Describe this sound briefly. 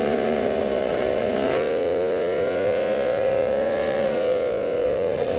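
Piped three-cylinder two-stroke Polaris Ultra 680 snowmobile engine, swapped into a quad, running under way. Its pitch rises and falls with the throttle, and it mostly holds a steady cruise.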